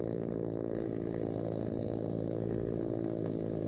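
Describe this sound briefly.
Scion FR-S's 2.0-litre flat-four boxer engine idling steadily just after a cold start, really loud.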